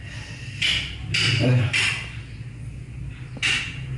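Four short, sharp breaths and a brief grunt ("eh") from a man sitting in an ice bath, the breathing of someone enduring the cold water, over a steady low hum.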